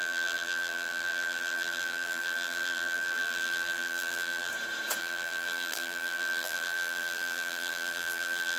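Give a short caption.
Brother XR1355 sewing machine's motor running steadily at fast speed with a high whine while it winds a bobbin.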